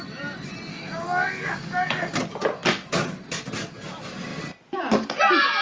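Voices from a video clip, then a run of sharp knocks about halfway through. After a brief gap, another voice begins near the end.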